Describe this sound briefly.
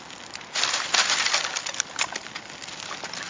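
Freshly lit campfire of bracken, birch bark and dry twig kindling catching and crackling with many sharp pops.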